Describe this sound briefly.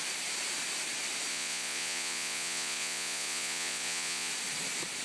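Hurricane-force wind and heavy rain make a loud, steady rush, with gusts buffeting the microphone.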